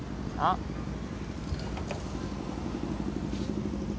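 Steady low hum of a motor vehicle engine running, unchanged throughout.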